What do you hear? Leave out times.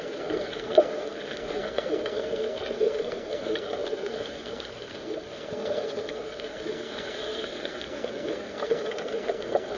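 Muffled underwater sound picked up through an action camera's waterproof housing: a steady hum with occasional knocks.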